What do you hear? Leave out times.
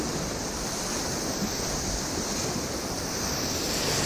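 Steady rush of river whitewater churning around a kayak, heard close up, with wind buffeting the microphone.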